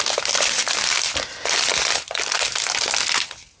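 Small clear plastic zip-top bags of diamond painting drills crinkling and rustling as they are handled and shuffled, dying away shortly before the end.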